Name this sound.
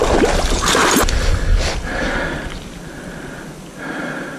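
breathing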